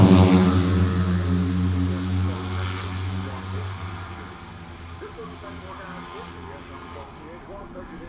Silverstone Circuit, Towcester, UK - British Motorcycle Grand Prix 2018... moto one ...
British Motorcycle Grand Prix 2018 ... moto one ... free practice one ... maggotts ... lavalier mics clipped to sandwich box ...